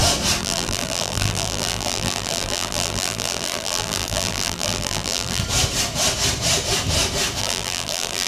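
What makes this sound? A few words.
hand saw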